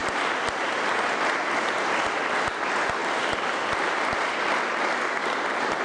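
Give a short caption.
Audience applauding with steady, even clapping.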